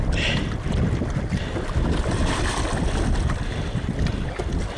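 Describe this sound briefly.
Wind buffeting the microphone in an uneven low rumble, with a few brief scraping sounds as pliers work a hook out of a channel catfish's mouth.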